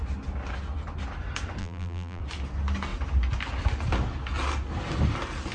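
Aluminium foil tape being laid by hand along the seams of foil-faced insulation boards: its paper backing peeled away and the tape rubbed down, giving faint rustling and scattered small crackles.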